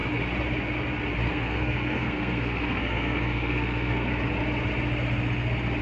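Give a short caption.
Steady drone of heavy machinery, with a constant low hum and a hiss above it, unchanging throughout.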